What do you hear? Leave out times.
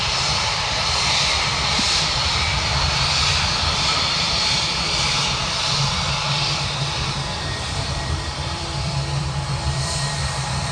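Airbus A320's twin jet engines running at low taxi power as the airliner taxis past, a steady high whine over a low rumble.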